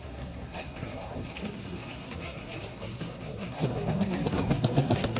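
Airport terminal background noise: a steady low rumble that grows louder about three and a half seconds in, with a dense patter of clicks and knocks.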